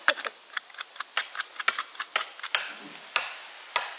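A rapid train of sharp ticking clicks, about five a second, with a faint high steady tone behind it; a little under three seconds in, the tone stops and the clicks thin out to occasional single ones.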